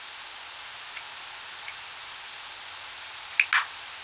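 Two faint ticks, then near the end a small click followed at once by a sharp, much louder click: a hard plastic makeup compact clicking as it is handled.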